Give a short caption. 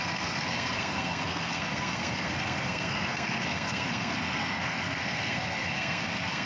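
Yanmar rice combine harvester running as it cuts and threshes ripe rice: a steady engine-and-machinery drone with a faint high whine, slowly growing fainter as the machine works away.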